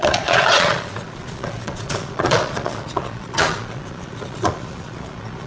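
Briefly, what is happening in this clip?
Plastic boxes of a Trixie Activity Poker Box dog puzzle knocking and rattling as a beagle puppy noses and paws at the lids. There are a few scattered knocks.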